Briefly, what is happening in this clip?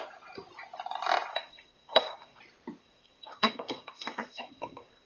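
Electric home sewing machine stitching at a steady pace.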